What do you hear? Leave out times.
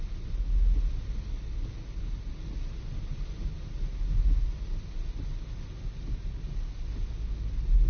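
Heavy rain beating on a car's windshield and body, heard from inside the car, over a steady low rumble.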